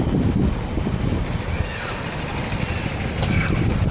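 Low rumble of wind buffeting a handheld camera's microphone outdoors, with a few faint footsteps near the end as the walker crosses a road.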